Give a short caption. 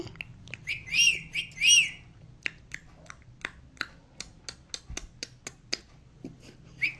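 Indian ringneck parakeet calling.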